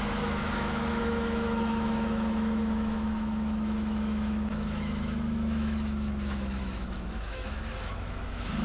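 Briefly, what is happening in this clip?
Cummins diesel engine of a Kenworth K200 cab-over truck, heard from inside the cab, running steadily under way.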